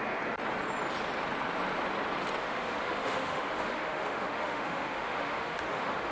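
Steady running noise of a heavy road vehicle hauling the railcar across the quay, with a single sharp click about five and a half seconds in.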